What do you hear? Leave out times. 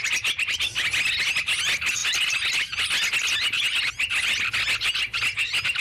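Dense, unbroken chorus of many yellow-vented bulbuls chirping and chattering over one another: a bird-trapping lure recording meant to draw wild bulbuls in.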